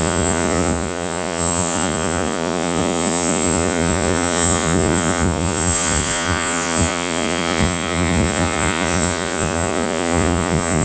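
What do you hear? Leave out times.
Steady jet-aircraft whine and rumble on an airport apron, with a high thin whistle held throughout.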